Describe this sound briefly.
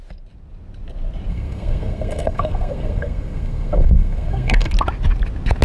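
Underwater sound picked up by a diver's camera: a steady low rumble of moving water with scattered clicks and knocks.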